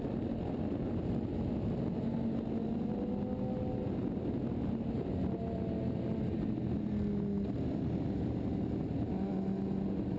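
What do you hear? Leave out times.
Motorcycle engine accelerating through the gears.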